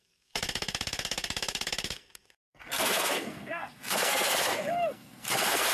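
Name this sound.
machine gun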